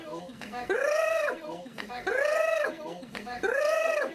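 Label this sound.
vocal cry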